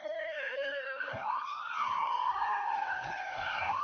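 Two police car sirens wailing out of step with each other. Each falls slowly in pitch and then sweeps quickly back up, one about a second in and the other near the end.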